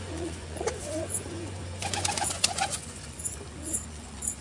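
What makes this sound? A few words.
pigeon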